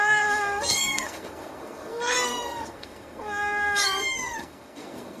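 High-pitched mewing cries from the young nursing in the litter, about six calls in four bouts: some long and level, others short, rising then falling.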